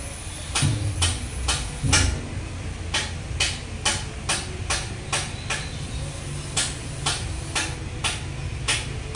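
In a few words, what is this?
machine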